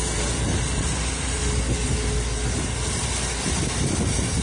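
Komatsu PC200 hydraulic excavator's diesel engine running steadily under load as it digs into wet soil and lifts a full bucket of earth, with a spell of irregular clattering near the end.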